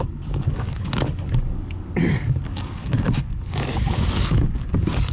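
Cardboard shipping box being cut and pulled open: scattered clicks and rustles of the flaps and tape, with a longer ripping sound about four seconds in. A steady low rumble runs underneath.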